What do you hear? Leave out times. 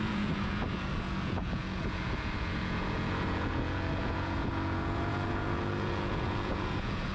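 Car engine and road noise while driving, the engine note slowly rising and falling with changes in speed.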